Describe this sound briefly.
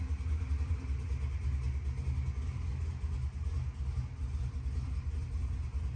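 1969 Chevrolet Camaro's naturally aspirated big-block V8 idling steadily and loudly while it warms up, just after its transmission has been refitted.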